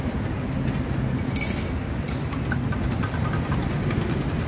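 Steady low rumble of road traffic and idling engines. About one and a half seconds in there is a short bright clink, and a few light ticks follow, from a spoon stirring in a cup.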